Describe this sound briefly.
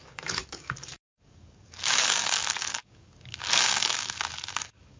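Hands squishing bead-filled slime, with a crackle of small clicks.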